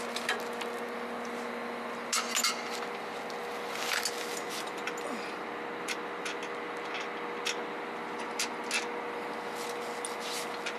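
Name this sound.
air tool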